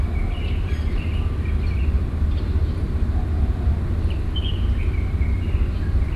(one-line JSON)
{"title": "Dayong Rd., Yancheng Dist. - Pigeon", "date": "2014-05-14 06:34:00", "description": "Birds singing（Pigeon, At the intersection, Sound distant fishing, People walking in the morning, Bicycle", "latitude": "22.62", "longitude": "120.28", "altitude": "1", "timezone": "Asia/Taipei"}